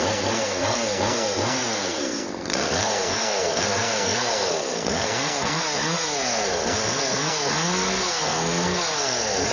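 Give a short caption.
Solo 606 38cc two-stroke top-handle chainsaw running, revved up and down over and over with the throttle.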